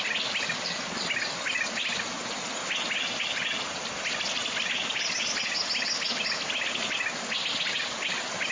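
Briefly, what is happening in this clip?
Small songbirds chirping and trilling in dense, rapid runs over the steady rush of flowing water.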